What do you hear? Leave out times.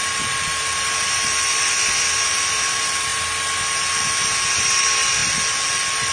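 CNC router spindle running with a steady high whine while its grinding wheel grinds a V-bit held in a rotary tool's collet.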